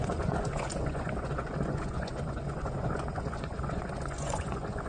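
Doenjang-based mallow and rice porridge boiling in a glass pot, bubbling steadily with many small pops. Water is poured in from a measuring cup near the start.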